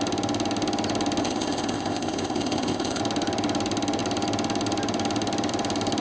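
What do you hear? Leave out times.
Cine film projector running: the steady mechanical clatter and whir of its film-transport mechanism, unchanging throughout.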